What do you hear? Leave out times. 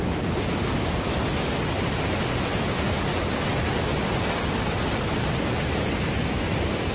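Huka Falls on the Waikato River.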